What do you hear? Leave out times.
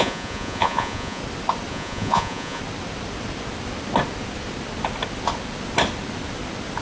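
Lake ice cracking and settling, heard underwater from the lake bottom: irregular sharp clicks and pops, more than a dozen.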